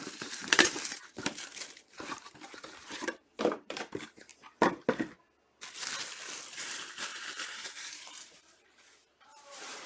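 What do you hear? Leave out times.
Trading-card packs torn open by hand: plastic wrappers crinkling and ripping in quick, irregular crackles.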